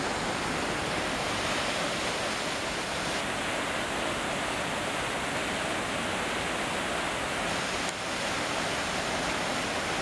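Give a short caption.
River rapids.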